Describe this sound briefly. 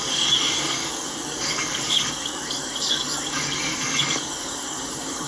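Freight train of tank cars rolling past: a steady noise of steel wheels on rail, with scattered short high-pitched squeaks and clicks from the wheels and couplings.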